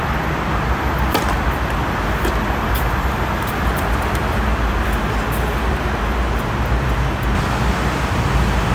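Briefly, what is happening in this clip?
Tennis balls struck by rackets.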